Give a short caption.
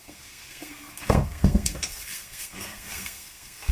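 Irregular knocks and clunks as a porcelain toilet bowl is lowered and set down over the closet flange onto the tiled floor.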